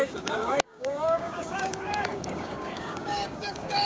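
People talking, their voices mixed and unclear, with the sound dropping out briefly just under a second in.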